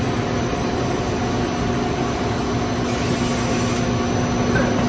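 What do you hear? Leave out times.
LDPE/HDPE film blowing machine running: a steady mechanical whirr with a constant low hum.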